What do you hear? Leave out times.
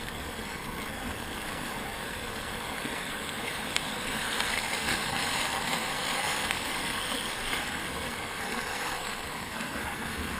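Rushing whitewater of a river rapid heard from a kayak running it: a steady, even rush of water.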